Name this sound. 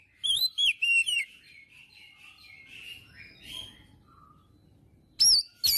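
magpie-robin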